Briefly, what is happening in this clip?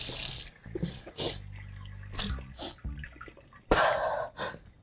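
A water tap running steadily.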